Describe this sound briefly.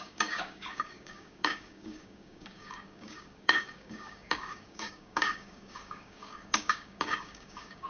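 Whole spices (cinnamon sticks, cardamom pods, cloves, fennel and cumin seeds) being dry-fried in a metal pan and stirred with a metal spoon.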